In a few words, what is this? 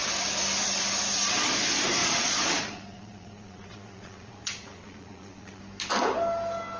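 cutting machine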